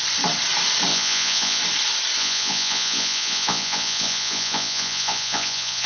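Chopped tomato sizzling in hot mustard oil in a non-stick kadai (wok), with a steady hiss. A metal spatula scrapes and knocks against the pan as it stirs, about two strokes a second.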